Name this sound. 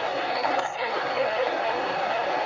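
lathe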